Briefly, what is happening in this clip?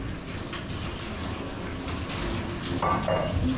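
Tap water running into a kitchen sink as dishes are washed by hand.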